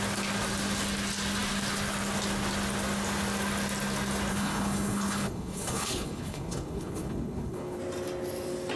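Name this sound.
chop saw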